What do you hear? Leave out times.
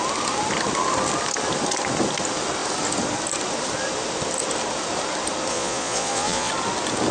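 Lug nuts being threaded onto a wheel's studs by hand, giving faint scattered small metallic clicks. A faint tone rises and falls slowly in the background.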